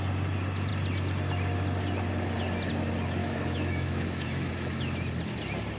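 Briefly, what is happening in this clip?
An engine running steadily with a low hum.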